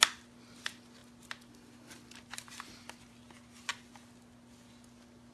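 Hard plastic clicks from handling FPV goggles: two sharp snaps right at the start as the clip-in infrared emitter module is pushed into place, then scattered lighter clicks and taps.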